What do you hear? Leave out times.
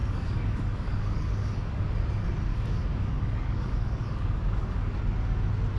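City street ambience: a steady low rumble of road traffic, with a few faint short high chirps above it.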